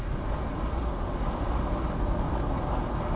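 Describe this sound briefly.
Car engine and road noise heard from inside the moving car's cabin: a steady low rumble.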